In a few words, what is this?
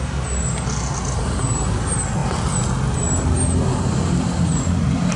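vehicle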